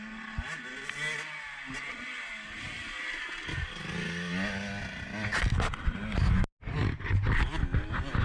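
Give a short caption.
Husqvarna 125 motocross bike's two-stroke engine revving up and down as it is ridden round a dirt track, with rises and drops in pitch through the throttle and gears.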